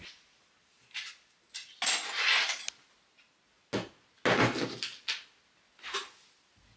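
Small craft supplies being set down and handled on a desk: glaze bottles and a respirator mask placed one after another. Several short knocks and rustles, the longest about two seconds in and the loudest about four and a half seconds in.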